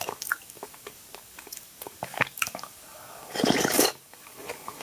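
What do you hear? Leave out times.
Close-miked eating of dragon fruit.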